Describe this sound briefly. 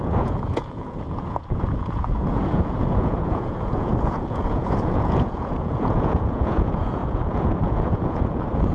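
Heavy wind noise buffeting the camera microphone on a moving fat bike, a dense steady rush. It is broken by a few sharp clicks and rattles from the bike on the gravel trail.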